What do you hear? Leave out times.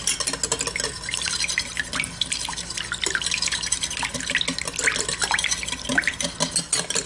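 Wire whisk beating eggs, water and melted coconut oil in a ceramic bowl: a steady run of quick clicks and scrapes as the wires strike the bowl.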